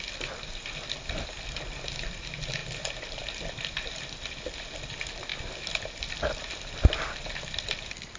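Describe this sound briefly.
Underwater water noise with scattered clicks and knocks.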